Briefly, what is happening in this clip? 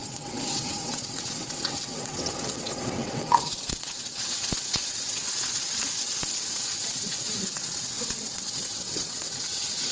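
Ginger and spring onion sizzling faintly in oil in a nonstick frying pan, a steady hiss.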